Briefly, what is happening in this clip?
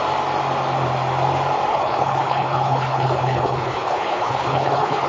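Jigsaw running and cutting into blue foam board.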